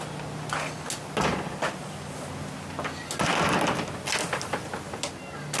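A door swinging shut onto a homemade magnetic latch of brass tubes: light clicks and knocks, then a loud thud with a short rattle about three and a half seconds in as the door closes and the latch catches. Just before the end the door is shut hard with a louder bang.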